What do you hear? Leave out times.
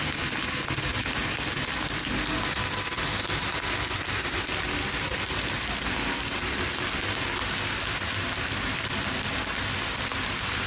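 Cooking oil in a wok heating quietly with a few faint ticks.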